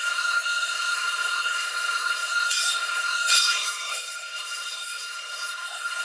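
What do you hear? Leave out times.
Steady high-pitched whine of a running power tool or shop machine.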